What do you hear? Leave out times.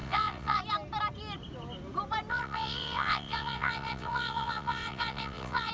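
A protester's voice shouting an oration through a megaphone.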